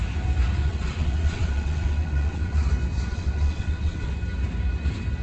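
Freight cars rolling slowly past on the rails, a steady low rumble of wheels and cars, with faint steady higher tones over it.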